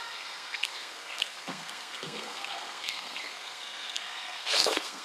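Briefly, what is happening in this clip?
Fingers kneading rice and curry on a metal plate, and eating: a run of small wet clicks and squelches.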